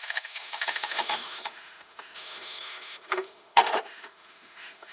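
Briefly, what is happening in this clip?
Iron parallel bar being rubbed back and forth over an old surface plate with lapping abrasive: a steady gritty scraping hiss.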